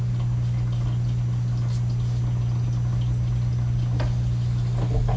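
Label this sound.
marker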